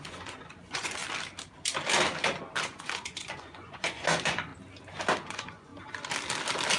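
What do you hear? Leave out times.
Plastic zip-top bag crinkling and kitchen tongs clicking as pieces of fish are pulled from the bag and dropped into a bowl, in irregular bursts of rustling broken by several sharp clicks.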